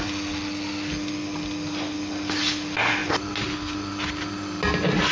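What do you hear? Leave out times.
A few light clicks and knocks as a rolled-out roti is laid into a dry, hot nonstick frying pan and a spatula touches the pan.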